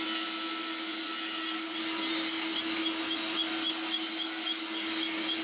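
Drill press running with a steady hum as its spindle turns a large twist drill bit. From about one and a half seconds in, a faint light ticking repeats about three times a second.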